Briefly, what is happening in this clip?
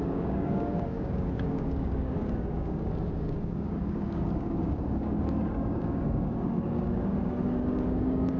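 Car engines on a race circuit accelerating hard, their pitch climbing again and again as they rev up through the gears, over a steady low rumble.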